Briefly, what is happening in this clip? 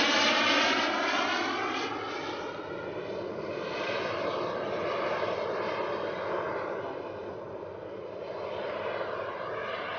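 Turbine engine of a large radio-controlled scale model jet (Mirage 2000C) in flight, with a steady jet whine and rush.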